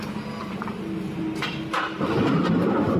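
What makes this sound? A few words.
excavator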